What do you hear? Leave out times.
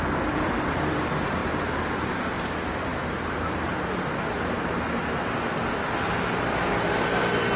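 Alstom Citadis electric street trams running past on their tracks, over steady city road traffic.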